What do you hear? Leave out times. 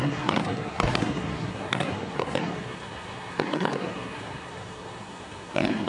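Aerial firework shells bursting in a rapid barrage, many booms and crackles in quick succession.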